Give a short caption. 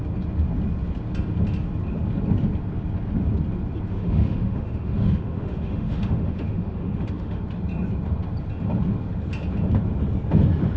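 Running sound inside a JNR 183 series electric multiple unit motor car (MoHa 182) with MT54 traction motors, heard at speed: a steady rumble with a faint hum and wheels clicking over rail joints.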